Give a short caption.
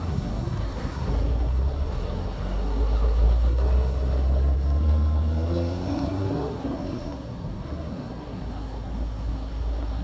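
Motorcycle riding through town traffic: the engine's pitch rises and falls a few times as the bike speeds up and slows, over a heavy low rumble that swells and fades, with surrounding road traffic.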